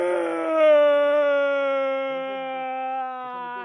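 A man's voice holding one long, loud open-mouthed yell, its pitch sinking slowly and gently as it goes on.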